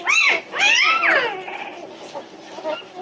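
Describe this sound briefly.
Newborn Norwegian Buhund puppies squealing and crying.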